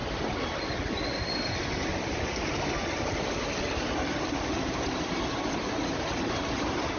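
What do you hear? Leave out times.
Fast-flowing floodwater rushing past, a loud, steady rush of water.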